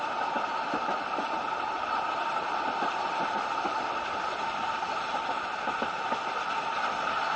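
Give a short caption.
Isle of Man Steam Railway narrow-gauge carriage running along the line, heard from inside: a steady running noise from the wheels on the rails, with many small clicks and knocks.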